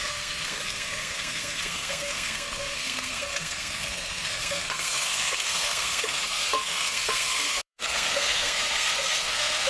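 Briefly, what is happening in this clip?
Potatoes frying in a pan over a wood fire: a steady sizzling hiss with small scattered pops.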